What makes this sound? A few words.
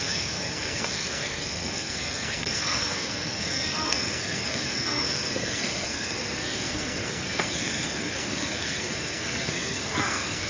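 crow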